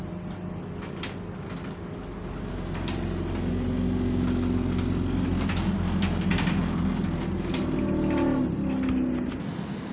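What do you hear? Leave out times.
Engine and radiator cooling fan of a first-batch Scania double-decker bus, heard from inside the cabin as a loud steady drone.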